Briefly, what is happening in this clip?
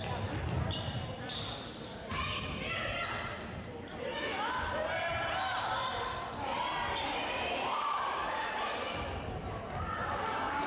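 A girls' basketball game in a gymnasium: a basketball bouncing on the hardwood court again and again, with players, coaches and spectators calling out, all echoing in the large hall.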